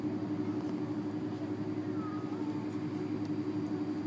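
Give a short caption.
Jet airliner cabin noise while taxiing: the engines run at idle with a steady hum over an even rumble.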